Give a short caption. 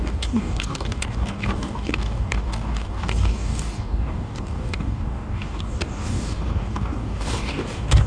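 Several people eating braised spicy seafood: chewing and slurping, with scattered sharp clicks of chopsticks against bowls and shells, over a low steady rumble.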